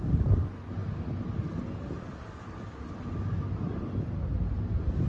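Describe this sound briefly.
A low, steady engine drone.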